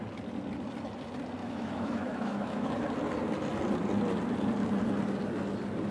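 Electric model steam locomotive running along the layout track: a steady motor hum and wheel rumble that grows louder as it comes close, peaking about three and a half to four and a half seconds in.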